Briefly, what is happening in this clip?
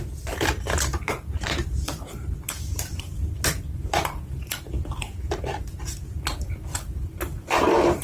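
A person eating close to the microphone: chewing and crunching mouthfuls, with a plastic fork and spoon clicking and scraping in plastic and foil takeaway containers.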